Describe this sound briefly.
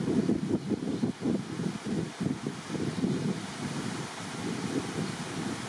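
Wind buffeting the microphone in gusts, a low rumble that swells and eases several times.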